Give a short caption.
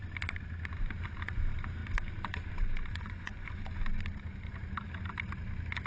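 ATV engine idling steadily, with many irregular sharp ticks over it.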